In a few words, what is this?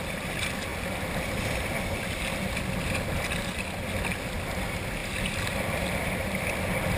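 waves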